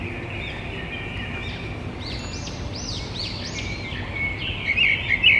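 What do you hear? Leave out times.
Several songbirds singing.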